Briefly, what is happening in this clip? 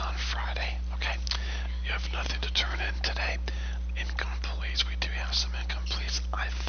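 Scattered soft clicks and short rustles from a computer mouse and pen tool being worked at a desk, over a steady low electrical hum.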